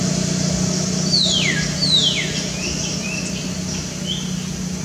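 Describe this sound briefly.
A motor vehicle passing by.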